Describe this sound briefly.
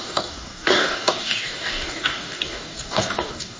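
Fried chicken pieces being turned in a thick, sticky soy and brown sugar sauce with a silicone spoon in a pan: about ten scattered, irregular wet squelches and light clicks.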